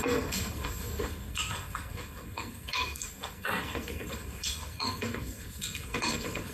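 Spoons clicking and scraping against ceramic bowls as rice is stirred and scooped, in light irregular knocks.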